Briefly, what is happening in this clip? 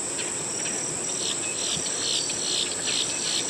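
Insects singing.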